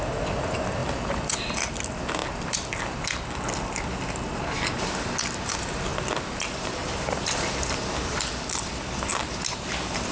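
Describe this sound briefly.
Chewing and biting food, with many short crisp crunches of grilled pork and raw vegetables.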